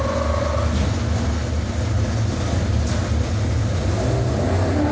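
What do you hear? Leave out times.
Le Mans prototype race car engines running in the pit lane: a steady, loud low rumble.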